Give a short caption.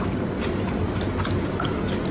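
A metal spoon scooping soup in a disposable bowl.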